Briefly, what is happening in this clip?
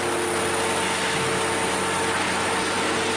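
Large engine-driven wood chipper running, its engine belt-driving the cutter: a loud, steady drone with several steady whining tones that shift a few times.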